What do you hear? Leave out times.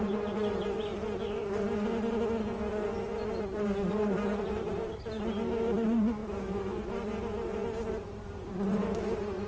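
Bumblebee buzzing in flight: a low, droning hum that swells and fades as the bee moves closer and away.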